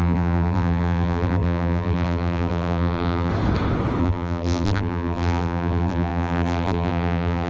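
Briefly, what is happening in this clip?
Wind rumbling on a phone's microphone, a steady low rumble that rises and falls.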